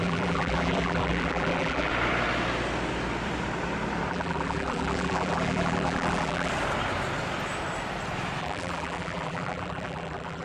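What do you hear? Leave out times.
Boeing 737-800's CFM56-7B turbofan engines running at taxi power.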